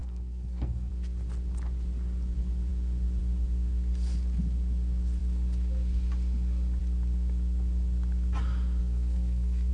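Steady low electrical hum from the church sound system, with scattered faint knocks and rustles over it.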